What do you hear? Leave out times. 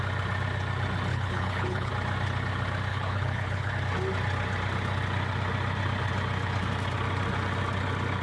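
Single-engine light aircraft's piston engine and propeller running at low power while taxiing, heard from inside the cabin as a steady drone with small shifts in engine speed.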